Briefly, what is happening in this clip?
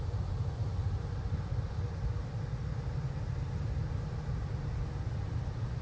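Steady low rumble with a hiss over it and a faint even hum underneath, unchanging throughout.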